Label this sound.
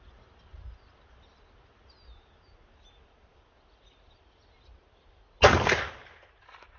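pistol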